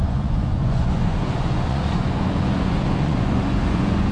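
Air-cooled Volkswagen bus's flat-four engine running steadily on the move, heard from inside the cabin as a low, even drone with road noise.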